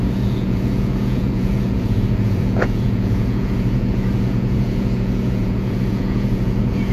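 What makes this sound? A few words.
machine hum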